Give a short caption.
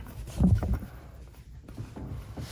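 Hands working a metal Poké Ball tin, pressing its button and gripping the shell while trying to open it: soft handling and rubbing noises.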